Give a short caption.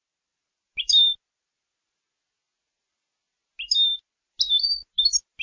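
European goldfinch singing short, clear rising chirp notes.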